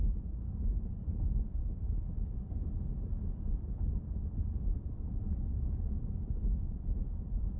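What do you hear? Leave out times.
Steady low road and engine rumble of a car driving along a city boulevard.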